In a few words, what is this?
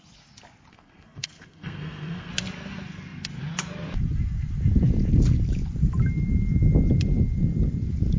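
wind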